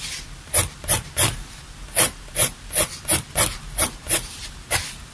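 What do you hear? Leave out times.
Faber-Castell Polychromos coloured pencil hatching on paper.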